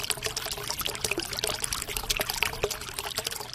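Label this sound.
water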